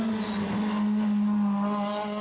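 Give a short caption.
Honda Civic F2000 rally car's four-cylinder engine at race revs as it comes through a hairpin.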